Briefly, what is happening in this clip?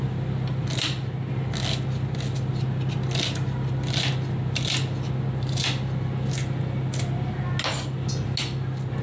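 Kitchen knife chopping a red onion.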